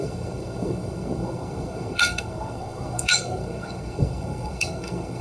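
Plastic spoon clicking sharply against a ceramic plate as it cuts into a soft gelatin jelly: two clicks about a second apart starting about two seconds in, then a fainter third a second and a half later.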